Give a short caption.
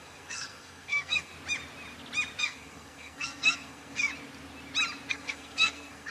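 Birds calling in a long run of short, repeated calls.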